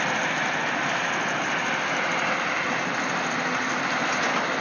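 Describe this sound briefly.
Heavy machinery running steadily: the diesel engine and hydraulics of a Hitachi Zaxis 160LC excavator digging, beside a McCloskey mobile crusher.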